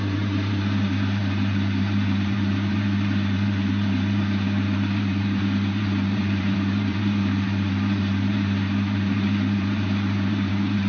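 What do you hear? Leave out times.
Bosch WAY32742 front-loading washing machine spinning its drum at speed during a rinse spin, a steady, even motor hum and whirr with no change in pitch.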